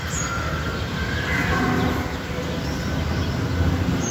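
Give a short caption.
Babblers calling with scattered short chirps and squeaks throughout, over a steady low background rumble.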